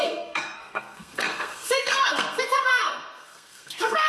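Ceramic plates knocking and scraping against a marble countertop as the plates are cleaned off by hand in a hurry, with a few sharp clacks in the first two seconds.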